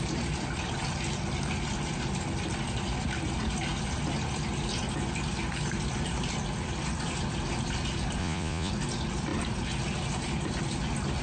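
Young rhesus macaque chewing a hard biscuit close to the microphone: small irregular crunches over a steady background hiss.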